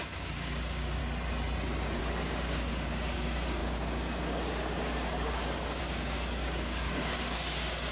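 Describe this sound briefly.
Engine of a trailer-mounted hot-water pressure washer running steadily under a dense hiss of high-pressure water spray.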